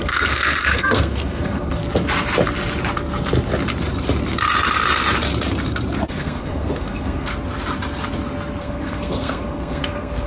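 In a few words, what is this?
cat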